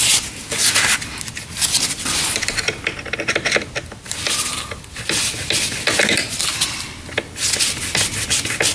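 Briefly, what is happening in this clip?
A worm-drive hose clamp being slipped onto a rubber coolant hose and tightened with a screwdriver, with gloved hands rubbing on the hose. The sound is irregular scraping, rubbing and clicking.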